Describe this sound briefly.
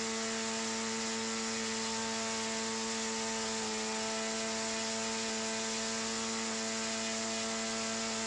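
Homelite 25 cc two-stroke gasoline engine, converted for radio-control model aircraft, running at a high, steady speed while driving an 18x6 propeller.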